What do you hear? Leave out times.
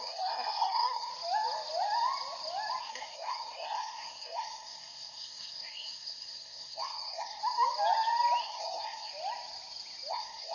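White-handed gibbons calling.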